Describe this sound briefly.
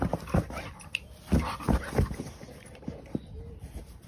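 A boxer dog playing with a giant tennis ball on grass: irregular knocks and thuds as the dog noses, mouths and pushes the ball, with the dog panting between them.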